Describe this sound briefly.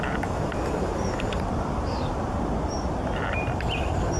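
Outdoor ambience: a steady low rush of background noise with small birds chirping and calling on and off, and a few sharp clicks.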